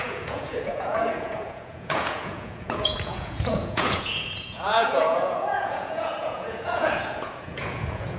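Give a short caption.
Badminton rackets striking a shuttlecock: irregular sharp pops scattered through a rally, echoing in a large sports hall, over people talking.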